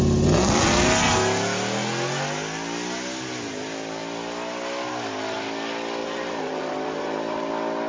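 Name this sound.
truck engine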